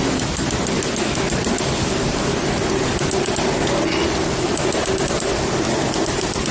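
Industrial joystick being worked by hand: bursts of quick, light clicks, several in a row each time, repeated about five times, over a faint steady hum.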